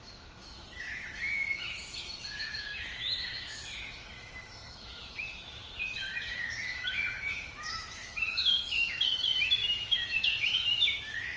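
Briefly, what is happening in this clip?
Several songbirds singing at once: a dense, overlapping chorus of short chirps and trills that swells and eases in phrases, over a faint steady low rumble.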